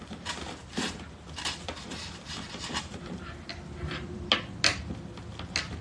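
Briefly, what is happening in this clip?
Deco mesh ribbon being scrunched and handled into cruffles.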